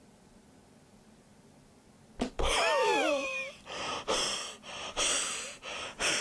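A man's mock sleeping noises: a sharp click, then a drawn-out voice sliding down in pitch, followed by loud, open-mouthed breaths about once a second.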